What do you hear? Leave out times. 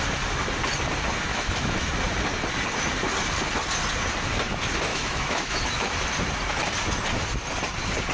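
Pakistan Railways passenger train running, heard from beside the open coach doorway: a steady rumble of wheels on rail with clickety-clack over the joints.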